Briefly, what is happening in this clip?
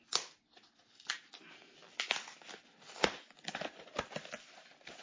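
A mailed package being opened by hand.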